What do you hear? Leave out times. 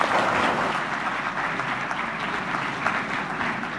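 Audience applauding after a speech.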